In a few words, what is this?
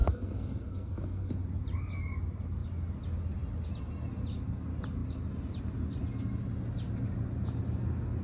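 bird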